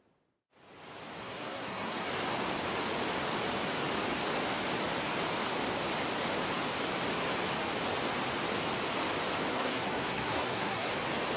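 Steady loud rush of fast-flowing river water, cutting in about half a second in.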